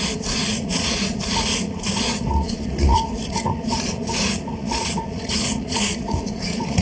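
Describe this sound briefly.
Aerosol spray-paint can hissing in many short bursts with brief gaps, as red paint is sprayed through a paper stencil.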